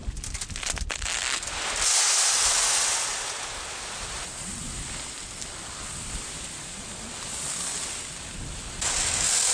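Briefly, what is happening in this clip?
A knife slits the bottom of a woven bulk bag in a quick series of cuts.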